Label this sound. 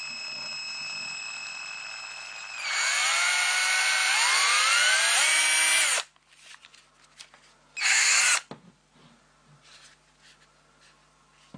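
cordless drill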